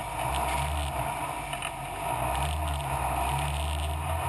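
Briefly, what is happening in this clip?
Mallock Mk8B racing car's engine running hard under race conditions.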